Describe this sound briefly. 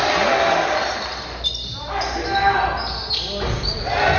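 Basketball bouncing on a hardwood gym floor during game play, with indistinct shouts and chatter from players and spectators; the sound begins a moment after a brief silence.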